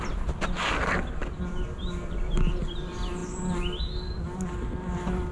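A bee buzzing close to the microphone, a steady hum from about one and a half seconds in until shortly before the end.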